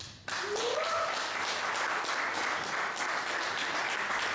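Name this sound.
audience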